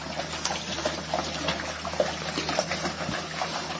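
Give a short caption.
A group of pigs slurping and chewing wet feed mash with whole corn grain: a steady jumble of small wet smacks and clicks.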